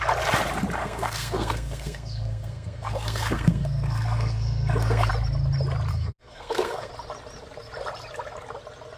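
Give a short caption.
Shallow stream water splashing and sloshing in several bursts as a person wades through it and scoops with their hands, over a steady trickle of flowing water.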